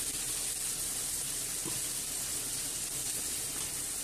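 Chicken pieces and chorizo slices browning in hot olive oil in a non-stick frying pan, a steady sizzle, with a couple of faint taps of metal tongs against the pan.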